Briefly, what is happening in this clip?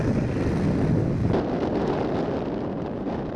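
Wind rushing over the microphone of a moving motorcycle, with a steady rumble of engine and road noise beneath.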